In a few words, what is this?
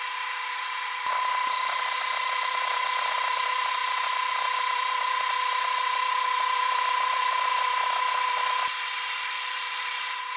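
grinder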